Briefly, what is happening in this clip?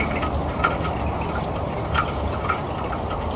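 Steady rain on a corrugated metal roof, heard from underneath: an even hiss of rain with many scattered, sharper ticks of single drops.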